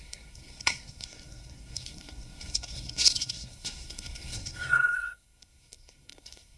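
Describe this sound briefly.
Rumble of wind and handling noise on a hand-held camera microphone while walking, with scattered small clicks.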